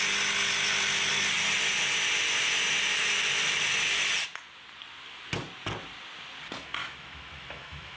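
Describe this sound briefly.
Power tools at work on a build.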